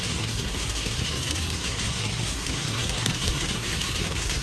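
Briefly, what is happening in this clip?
Thunderstorm.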